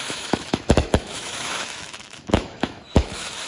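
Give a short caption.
Atom Bomb and Cobalt Bomb multi-shot firework cakes firing together.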